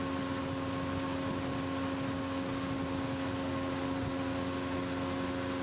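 Motorboat engine running steadily with a fixed hum, under the rush of wind and water while the boat is under way. It cuts off abruptly about five and a half seconds in and is followed by uneven gusts of wind buffeting the microphone.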